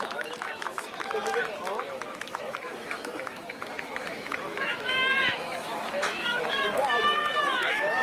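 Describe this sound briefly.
Shouted calls and voices from rugby players and spectators across an open field.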